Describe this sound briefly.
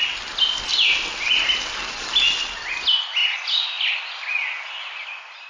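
A bird chorus: many small birds chirping and trilling densely over one another.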